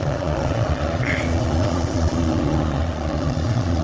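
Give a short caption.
Claas Lexion 550 combine harvester threshing wheat: a steady drone of engine and threshing machinery with a constant hum in it, slowly growing louder as the machine comes closer.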